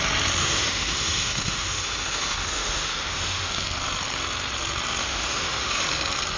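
A GoPro carried on a camera car rolling down a plastic orange Hot Wheels track, picking up a steady wheel-on-track noise as it runs.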